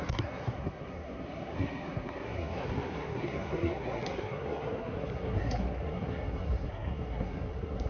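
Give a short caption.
Subway train running through a tunnel, heard from inside the car: a heavy wheel-and-rail rumble with a few sharp clacks.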